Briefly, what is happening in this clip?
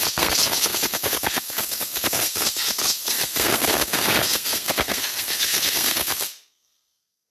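Pressurised spray hissing hard in long bursts, with some crackle.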